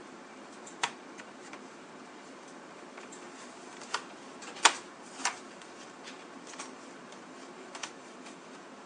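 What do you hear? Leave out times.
Plastic screen bezel of an HP G71 laptop being pried off with a guitar pick: a series of sharp, irregularly spaced clicks as its snap-together clips pop loose.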